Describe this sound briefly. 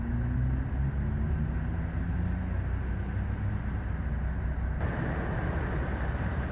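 Steady low hum of idling vehicle engines outdoors.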